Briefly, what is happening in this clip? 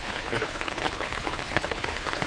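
Steady rain falling on a wet paved path and grass.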